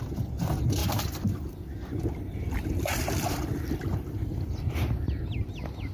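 Fishing net clogged with wet lake weed being hauled over the side of a small wooden boat: water sloshing and dripping, with scattered knocks and splashes and a louder rustling splash about two and a half seconds in.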